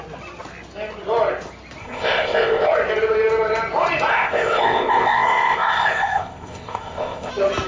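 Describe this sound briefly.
Roosters crowing, several long crows overlapping each other, along with chicken clucking.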